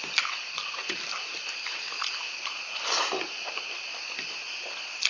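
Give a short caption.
A person eating close to the microphone: chewing.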